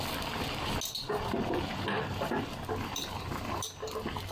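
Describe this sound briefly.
Fish-head soup at a hard boil in an aluminium wok, bubbling steadily.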